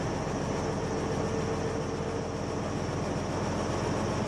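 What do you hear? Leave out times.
Árpád diesel railcar running along the line, heard from inside the driver's cab: a steady engine drone with wheel and rail noise.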